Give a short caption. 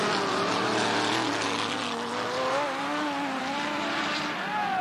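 A pack of midget race cars' engines running at racing speed, their pitches rising and falling as the cars go through the turns and down the straights.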